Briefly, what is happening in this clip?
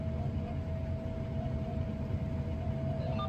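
Steady low rumble of a John Deere combine heard from inside its cab as the machine turns itself on the headland under automatic turn control.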